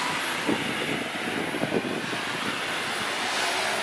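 Steady rushing background noise, with a few soft knocks or bumps about a second to two seconds in.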